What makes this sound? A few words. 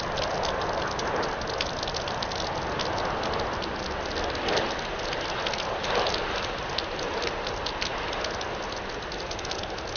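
rain and jet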